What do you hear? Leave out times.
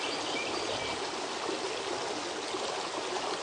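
Shallow creek running steadily over rocks, a constant even rush of water.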